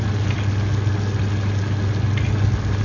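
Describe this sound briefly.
A metal spoon clinking now and then against a clay tajine as juices are spooned over the simmering potatoes, over a steady low hum.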